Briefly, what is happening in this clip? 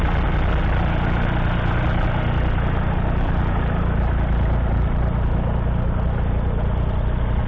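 1970 Massey Ferguson 135's 2.5-litre three-cylinder Perkins diesel engine running steadily under load while the tractor pulls a two-furrow reversible plough through the soil.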